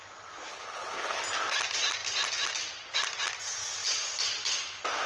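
Airsoft replica firing a quick string of about ten single shots, beginning a little under two seconds in and ending near the end.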